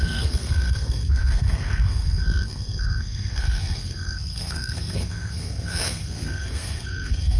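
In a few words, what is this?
chirping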